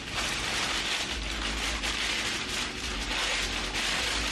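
Paper wrapping rustling and crinkling in irregular surges as a gift box is opened, loudest near the end.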